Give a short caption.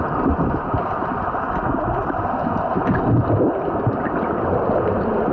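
Muffled underwater rush and rumble of moving water, heard through a compact camera's waterproof housing, with a few faint clicks scattered through it.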